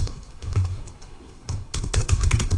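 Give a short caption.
Typing on a computer keyboard.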